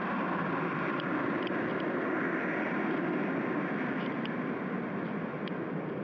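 Boeing 757 jet airliner's engines making a steady rushing roar as it passes on landing approach, fading gradually as the plane moves away toward touchdown.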